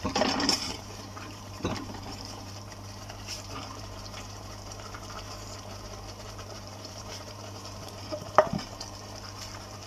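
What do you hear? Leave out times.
Thick curry being stirred in a clay pot, with scattered scrapes and clicks of a spoon and wooden spatula against the pot over a faint simmer.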